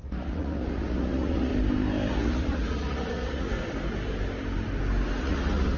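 Street traffic noise: the rumble of passing cars, starting about half a second in and swelling twice.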